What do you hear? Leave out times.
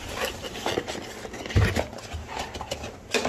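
Cardboard packaging being opened by hand: a paper label torn off, box flaps pulled and small cardboard boxes handled, with many short sharp taps and clicks and a few dull thumps.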